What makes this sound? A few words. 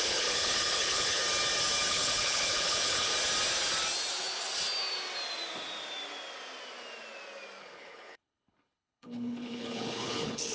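power saw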